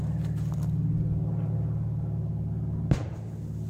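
A large firecracker set in sand going off with a single sharp bang about three seconds in. A steady low hum runs underneath.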